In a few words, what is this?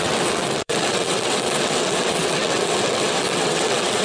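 weir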